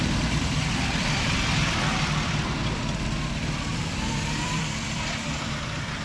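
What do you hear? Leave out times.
Engines of vintage Bugatti cars running at low speed as they move off in a group, a steady low rumble that gradually fades.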